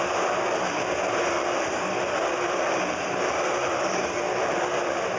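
Motorcycle engines running hard as the bikes circle inside a steel-mesh globe of death, a loud, steady, unbroken drone.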